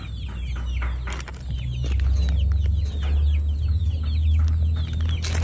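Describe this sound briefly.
A flock of KUB kampung chickens calling, many short calls overlapping throughout.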